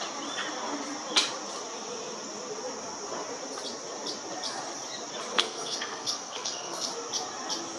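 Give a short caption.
A steady, high-pitched insect chorus.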